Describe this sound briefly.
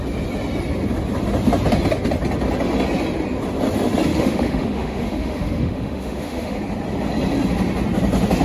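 BNSF covered hopper freight cars rolling past at close range: a steady rumble of steel wheels on rail with a regular clickety-clack.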